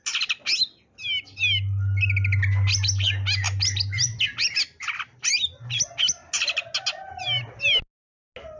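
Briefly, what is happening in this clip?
Long-tailed shrike (cendet) singing a fast, varied chatter of high notes packed with mimicked calls of other birds.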